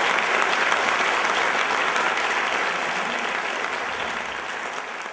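Theatre audience applauding, a dense steady clapping that fades away over the last couple of seconds.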